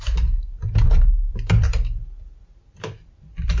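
Keystrokes on a computer keyboard, a quick run of clicks with a low thud under each, then a pause of about a second before a few more keys near the end.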